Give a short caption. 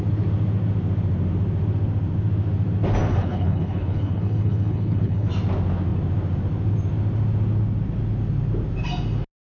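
Steady low drone of a tractor-trailer on the move, heard inside the cab: engine and road noise, with three brief swishing noises along the way.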